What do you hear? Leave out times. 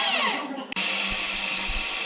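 Milling machine spindle drilling a 3 mm hole in a metal part.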